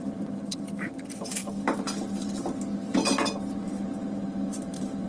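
Small pieces of plywood clicking and knocking against each other and the wooden bench as they are handled, with a louder clatter about three seconds in, over a steady hum.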